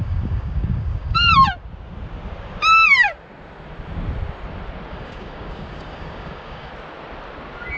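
Two short cow elk mews, each falling in pitch, about a second and a half apart, over wind rumbling on the microphone. A few faint higher chirps come near the end.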